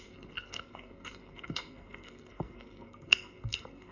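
Close-miked eating by hand: wet lip smacks, biting and chewing on meat off the bone and rice, in irregular short clicks, with one sharper smack about three seconds in.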